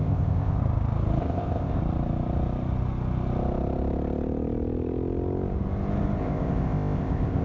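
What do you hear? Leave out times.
Husqvarna 701 supermoto's single-cylinder engine, heard onboard, accelerating hard through the gears over and over. The pitch climbs with each run and drops at each shift or when the throttle is closed.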